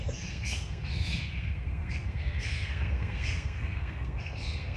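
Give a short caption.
Wild birds chirping and singing, many short high calls and trills overlapping.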